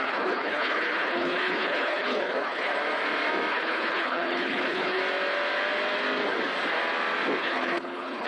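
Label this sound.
car engine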